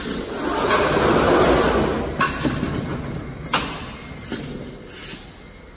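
Jug palletizer at work: a swell of machine running noise in the first half as the gripper moves, with a few sharp mechanical knocks and clacks, about three of them, dying down toward the end.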